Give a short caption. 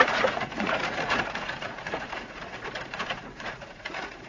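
Horse-drawn cart loaded with hay rolling across a grassy field.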